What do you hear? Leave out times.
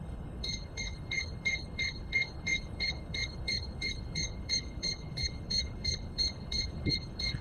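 DEKO LL12-GTD 3D laser level's out-of-level alarm.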